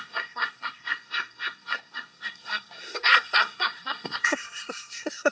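A person laughing hard in a rapid, even run of 'ha's, about four to five a second. About four and a half seconds in, a higher, wavering pitched sound takes over.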